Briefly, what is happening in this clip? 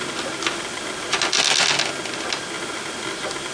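Plastic screen bezel of a Lenovo Ideapad Y470 laptop being pried off the lid by hand, its clips letting go in sharp clicks.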